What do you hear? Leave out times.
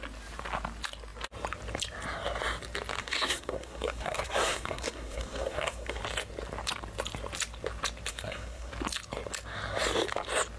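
Close-miked eating sounds: a person biting and chewing a sauce-dipped piece of food, a dense run of short, sharp mouth clicks and wet smacks.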